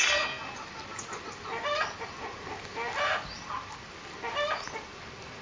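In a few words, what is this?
chicken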